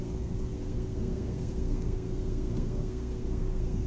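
Steady low background hum with a faint steady tone, and a few faint small clicks of metal probe-kit parts being handled.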